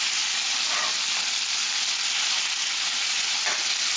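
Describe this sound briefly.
Bacon and pan sausage sizzling steadily in a stainless steel skillet.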